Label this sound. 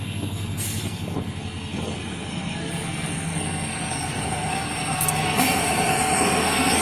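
diesel locomotive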